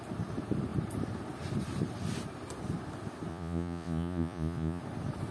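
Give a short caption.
Low, uneven rumble of background noise that keeps rising and falling, with no distinct events.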